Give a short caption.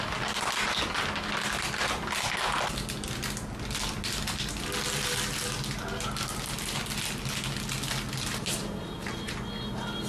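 Plastic snack and candy wrappers crinkling and rustling as they are handled and set into ceramic dishes, with light clicks.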